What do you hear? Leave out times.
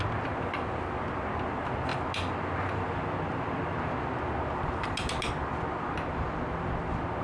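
Torque wrench ratcheting on an engine bearing cap bolt as the cap is torqued back down: irregular sharp clicks over a steady background hiss.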